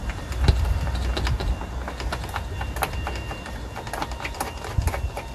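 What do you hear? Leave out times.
Irregular small plastic clicks and taps as a Mini Cooper headlamp unit is worked into its mounting by hand, over a low rumble.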